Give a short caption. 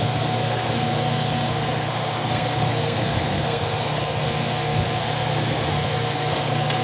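Electric fan running with a steady hum and whir, with a thin constant tone over it.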